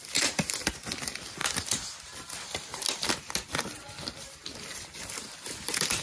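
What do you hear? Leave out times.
Disposable gloves being pulled onto the hands and adjusted: repeated crinkling and sharp snapping of thin glove material.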